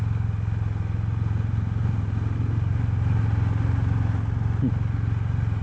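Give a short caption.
Can-Am Spyder F3's three-cylinder engine running under way, with wind noise.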